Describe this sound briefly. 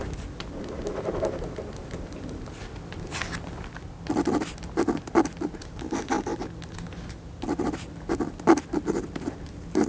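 Ballpoint pen scratching across a paper greeting card as words are written, in short clusters of strokes.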